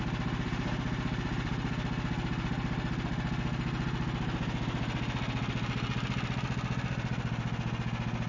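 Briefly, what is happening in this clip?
Band sawmill's gasoline engine running steadily.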